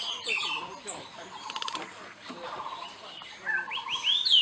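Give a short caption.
Birds chirping and calling.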